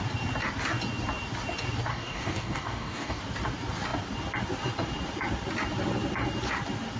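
Hand pump of a 15-ton manual hydraulic press worked with its lever, a sharp click at each stroke, roughly one a second and sometimes two close together, as pressure builds on the pellet die.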